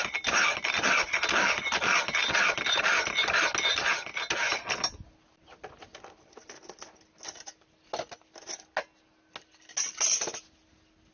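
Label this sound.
file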